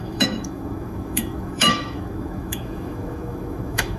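Metal fork clinking against a glass plate while cutting into a stuffed bell pepper: four or five sharp clinks, the loudest about halfway through with a brief ring.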